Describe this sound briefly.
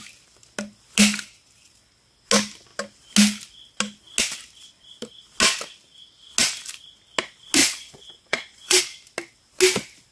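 Knife chopping into a green bamboo tube.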